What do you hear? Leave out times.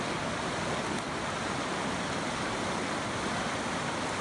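Fast mountain creek rushing over rocks: a steady, unbroken rush of white water.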